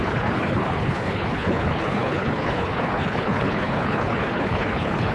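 The steady rushing roar of Niagara Falls, an even wash of falling water, with a brief low thump about one and a half seconds in.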